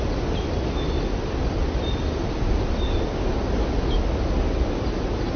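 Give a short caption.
Open-country outdoor ambience: a steady low rush of wind.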